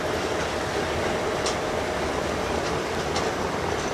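A slow container freight train climbing past behind an SBB Re 10/10 locomotive pair: a steady rumble of rolling wagons with a few sharp wheel clicks. A steady whine from the departing locomotives fades away about one and a half seconds in.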